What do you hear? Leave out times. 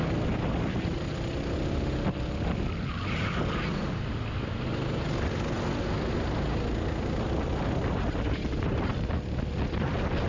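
Racing go-kart engine running hard, its pitch rising and falling repeatedly as the kart accelerates and slows, with wind noise on the microphone.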